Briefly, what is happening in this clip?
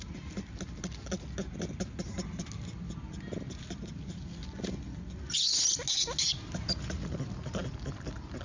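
Long-tailed macaque giving shrill, high-pitched squeals in short bursts.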